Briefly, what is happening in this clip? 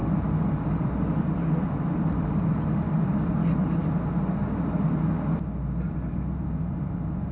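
Steady in-flight cabin noise of a Boeing 737-800 from a window seat over the wing.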